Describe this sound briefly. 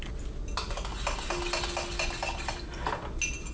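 Small wire whisk beating a mixture in a glass mug.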